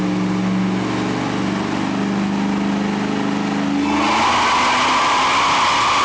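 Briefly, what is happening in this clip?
Supercharged V8 of a 1999 Ford SVT F-150 Lightning pulling on a chassis dyno, its pitch climbing slowly through the gears and dropping sharply at two upshifts.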